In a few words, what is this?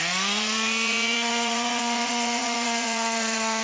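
palm sander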